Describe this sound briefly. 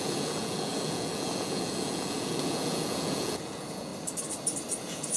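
Cartridge camping gas stove burning steadily under a saucepan of barbecue sauce at a rolling boil, being reduced.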